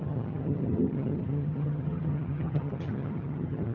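Rear liftgate of a small van being swung up open, over a continuous low rumble; a couple of faint clicks near the end.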